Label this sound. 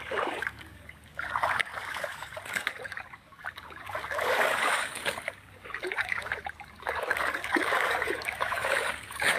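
water splashing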